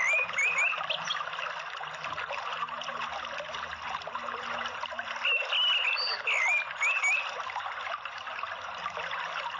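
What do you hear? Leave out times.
Steady trickling, running water.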